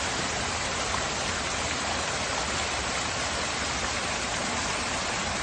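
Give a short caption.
Fountain's ring of arching water jets spraying and splashing into its shallow basin: a steady, even rush of falling water.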